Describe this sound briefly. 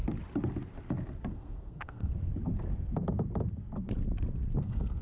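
Knocks, bumps and scrapes on the plastic hull of a sit-on-top kayak as someone handles the paddle and climbs aboard in shallow water, picked up by a camera fixed to the hull, with wind rumbling on the microphone.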